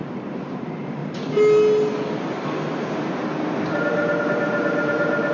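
Running noise heard inside the cabin of a JR Kyushu 303 series electric train's motor car. About one and a half seconds in, a short loud tone sounds for about half a second. From about four seconds in, several steady tones ride over the running noise.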